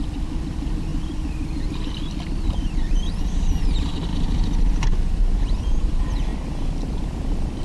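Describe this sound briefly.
Boat motor running steadily at trolling speed, with water splashing and gurgling.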